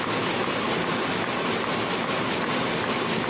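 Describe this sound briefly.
Heidelberg SORMZ two-colour sheetfed offset press running at speed: a steady mechanical clatter of cylinders, rollers and sheet feed with a faint regular beat.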